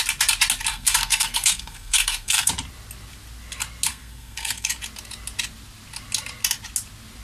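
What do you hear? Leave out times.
Small tool scraping and clicking against the plastic connectors and contacts of a coffee machine's wiring, in an irregular run of quick small clicks and scratches: oxidised connectors being cleaned.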